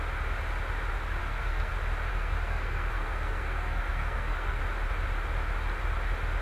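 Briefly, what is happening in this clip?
Steady low hiss over a constant low hum, with no distinct knocks or rattles: faint background noise.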